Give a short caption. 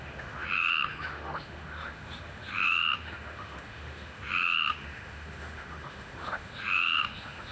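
A frog calling.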